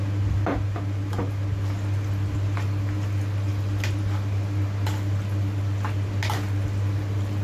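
Dressed black fungus being mixed in a plastic bowl, stirred with a spoon and then squeezed by hand. Scattered sharp clicks and knocks of utensil, bottle and bowl sound through it, the loudest about half a second in. A steady low hum runs underneath.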